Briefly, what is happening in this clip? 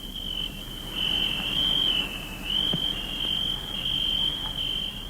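Cricket chirping in a faint, high, steady trill.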